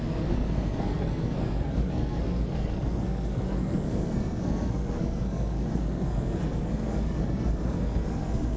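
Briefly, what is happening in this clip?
Steady cabin noise inside a Boeing 737-300 on its approach: the drone of the CFM56-3 engines and the rush of airflow past the fuselage, even and unchanging.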